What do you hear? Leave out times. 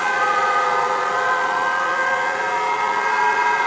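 3D-printed scale model of a Federal Signal Thunderbolt siren sounding a steady two-tone chord from its 4/5-port chopper as its horn rotates.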